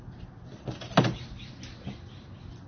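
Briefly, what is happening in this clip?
A galah cockatoo moving about on a cardboard box: irregular taps, scratches and rustles of its feet and beak on the cardboard.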